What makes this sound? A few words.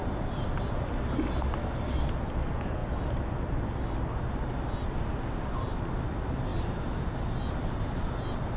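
reversing alarm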